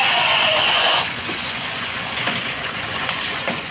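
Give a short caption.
Beef frying in oil and sauce in a wok on a gas burner, sizzling and bubbling as it is turned with a slotted turner.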